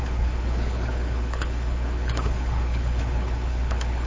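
Computer keyboard keystrokes: a few scattered, faint clicks over a steady low hum.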